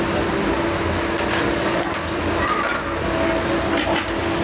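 A steady machine hum with scattered sharp knocks and clatter, a few of them close together about four seconds in.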